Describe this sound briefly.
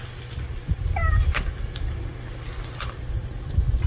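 A cat meows.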